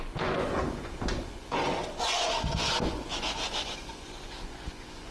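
Oven door pulled open, then a wooden pizza peel scraping across the pizza stone as it is pushed under a baked pizza, with a sharp knock about three seconds in.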